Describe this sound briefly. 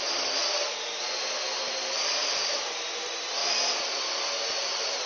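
AR Drone 2.0 quadrotor flying on its three remaining rotors after a total loss of one rotor.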